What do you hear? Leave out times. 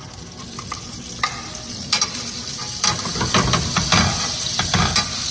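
Butter sizzling as it melts in a hot frying pan with garlic oil.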